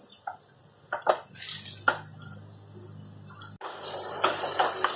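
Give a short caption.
Sliced mushrooms sizzling and bubbling in their juices in a stainless-steel frying pan, over a steady low hum.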